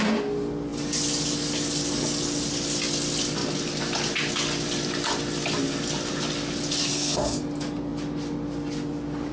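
Kitchen faucet running into a stainless steel sink as hands are washed under it, the water starting about half a second in. A few knocks sound: two near the start and a sharper one about seven seconds in.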